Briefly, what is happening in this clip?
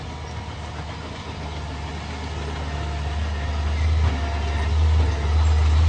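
Small bulldozer's diesel engine running under load while pushing sand.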